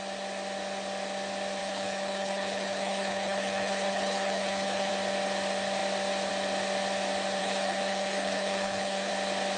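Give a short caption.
Pelonis Disc Furnace electric space heater running on its lowest setting, its fan blowing air through the heating discs with a steady whir and a constant hum.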